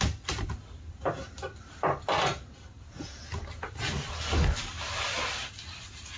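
A paintbrush working polyurethane onto pine window trim: scattered light knocks and taps of the brush and hands against the wood, with a longer soft brushing swish about halfway through.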